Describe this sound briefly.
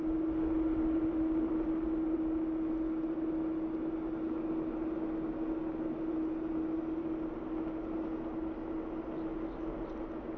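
Ninebot Max G30P electric kick scooter's hub motor whining at a steady pitch while riding, over road and wind noise.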